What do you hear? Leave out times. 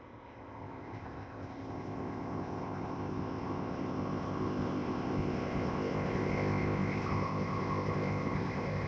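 CC 206 diesel-electric locomotive pulling out past the microphone.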